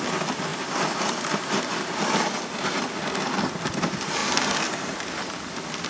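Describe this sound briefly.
Steady rushing noise of a dog sled moving along a snowy trail.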